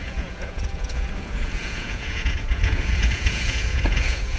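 Inflatable boat running through rough sea: wind buffeting the microphone in a steady low rumble over the hiss of rushing water and spray.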